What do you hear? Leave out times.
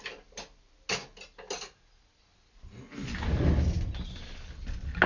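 Hand tools clicking and clattering as they are picked up and handled on a workbench.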